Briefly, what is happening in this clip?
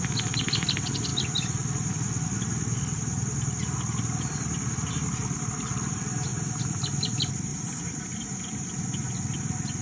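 Steady high-pitched insect chorus, with short bird chirps now and then, over a low steady rumble.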